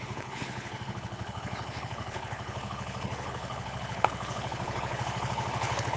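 Suzuki VanVan 200's single-cylinder four-stroke engine idling steadily, growing a little louder toward the end. A single sharp click about three and a half seconds in.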